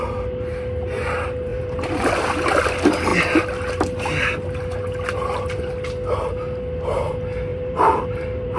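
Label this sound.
water splash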